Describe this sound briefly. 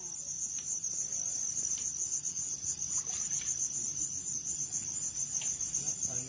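Insects chirring in a loud, high-pitched chorus.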